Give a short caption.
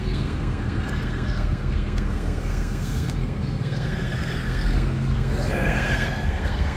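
Steady low hum of an engine running at idle, under faint outdoor background sound.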